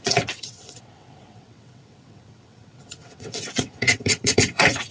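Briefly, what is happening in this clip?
Cardstock photo mats being handled and pressed down by hand onto a paper scrapbook layout.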